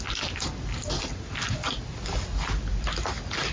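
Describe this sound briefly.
Slime being squeezed and kneaded by hand, giving a faint, irregular series of sticky clicks and crackling pops, about a dozen of them.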